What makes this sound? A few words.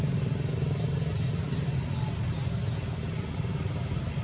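traffic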